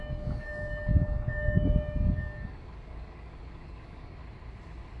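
Level crossing warning signal ringing in broken stretches, stopping about two and a half seconds in, over irregular low rumbling that is loudest just before the ringing stops.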